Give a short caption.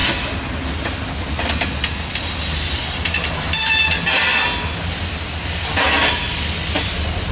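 Covered hopper cars of a slow-rolling freight train passing, with a steady rumble of wheels on rail and intermittent high-pitched wheel squeals in short bursts.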